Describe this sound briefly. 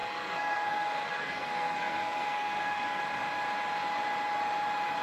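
Guangzhou C6240A geared-head lathe running with its chuck spinning.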